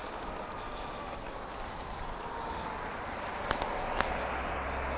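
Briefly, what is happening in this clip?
Wind on the microphone and tyre noise from a Talaria Sting electric dirt bike rolling along, with a faint electric motor whine that falls in pitch as the bike slows off the throttle under regenerative braking.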